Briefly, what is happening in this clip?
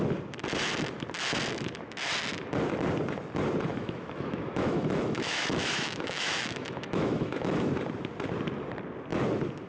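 Lesli 'Dark Water' 144-shot firework cake firing: a rapid, unbroken run of shell launches and star bursts. Several stretches of brighter hissing come through along the way.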